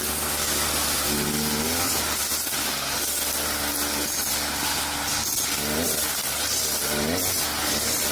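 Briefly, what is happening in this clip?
Kawasaki TJ45 two-stroke brush cutter engine running at high revs while cutting overgrown grass.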